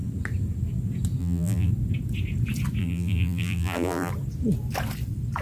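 Water splashing and dripping as a hooked fish is struck and pulled up out of the water on a pole rod, starting about four seconds in, over a low steady rumble. Light ticking and dripping sounds come just before it.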